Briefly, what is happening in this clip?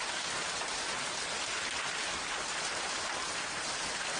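Canal water rushing and splashing, a steady hiss of turbulent flow.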